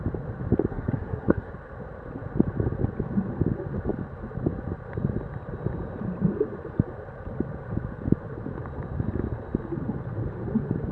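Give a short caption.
Muffled underwater noise picked up through a camera's waterproof housing: a steady low rumble broken by many short, irregular knocks.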